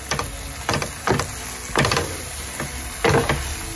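Wooden spatula stirring and scraping a lentil and tomato mix around a non-stick frying pan: a handful of separate scrapes, the loudest about two seconds in and just after three seconds.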